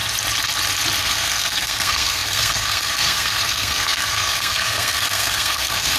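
Chopped liver frying in olive oil in a small non-stick pan: a steady sizzle with small crackles, as a fork nudges the pieces about.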